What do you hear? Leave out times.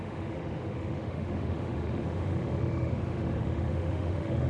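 Cummins ISL9 diesel engine of a NABI 40-SFW transit bus running, heard from inside the bus.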